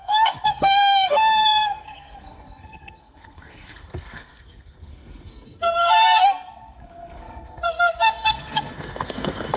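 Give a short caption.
Two whooper swans bugling.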